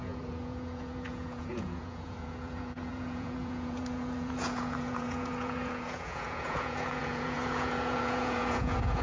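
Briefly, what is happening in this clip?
Swimming-pool pump running with a steady electric hum while water rushes through the plumbing.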